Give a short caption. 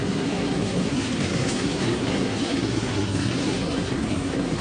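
Double-stack intermodal container well cars rolling past at close range: a steady rumble of steel wheels on rail, with clickety-clack over the rail joints.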